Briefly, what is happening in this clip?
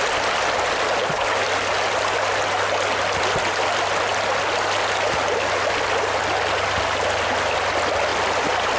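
Partly frozen stream flowing between snow banks and shelf ice.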